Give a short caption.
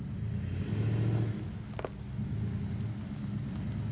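Vehicle engines in a series of cut-together clips.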